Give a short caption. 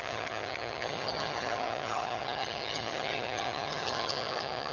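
A youth basketball game in a large gym: a basketball bouncing on the hardwood floor over a continuous din of players' and spectators' voices, the whole echoing in the hall.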